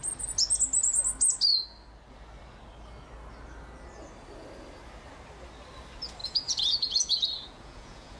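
A small bird singing two short phrases of quick high-pitched notes, one at the start and one about six seconds in, each ending in a lower trill.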